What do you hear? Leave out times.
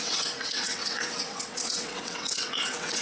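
Wet, fleshy squelching and crackling: irregular small clicks and squishes.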